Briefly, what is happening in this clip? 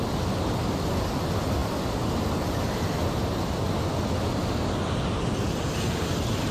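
Steady rush of water pouring over a low dam spillway.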